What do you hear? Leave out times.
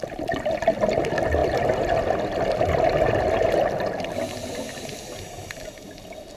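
Scuba diver breathing through a regulator underwater.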